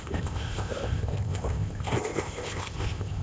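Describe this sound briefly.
A hooked striped bass splashing at the water's surface while it is landed beside a kayak.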